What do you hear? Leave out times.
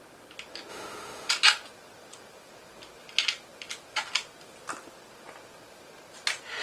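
Hard plastic clicks and taps as small 3D-printed pins and parts are picked up off a tile floor and pushed into the crossbow body's pin holes. The clicks come irregularly, in small clusters of two or three.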